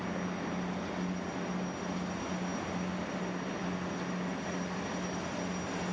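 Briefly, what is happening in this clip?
Allison 501-KF gas turbines of a Boeing Jetfoil running steadily.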